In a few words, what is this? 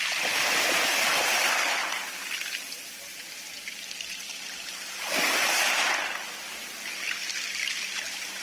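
sea waves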